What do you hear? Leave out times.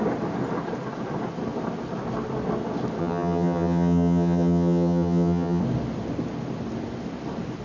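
Rolling thunder rumbling over steady rain.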